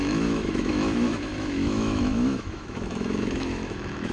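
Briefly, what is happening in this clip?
Honda dirt bike engine running under the rider, its revs rising and falling with the throttle over the trail.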